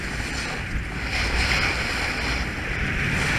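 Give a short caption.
A snowboard sliding and carving over snow, a steady hiss and scrape mixed with wind buffeting the microphone.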